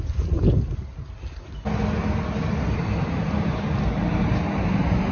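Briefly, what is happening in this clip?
Wind buffeting a phone microphone beside a road.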